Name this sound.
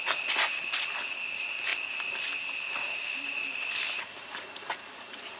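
insect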